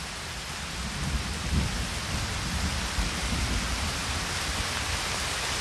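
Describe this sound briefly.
A rushing, rain-like hiss of water with a deep rumble beneath it, swelling slowly from faint to loud.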